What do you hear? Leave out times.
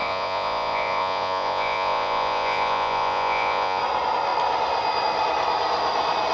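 Model train running on layout track: a steady rushing whir that starts abruptly and grows slowly louder.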